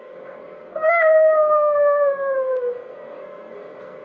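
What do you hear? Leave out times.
Boxer puppies crying: several short, high cries.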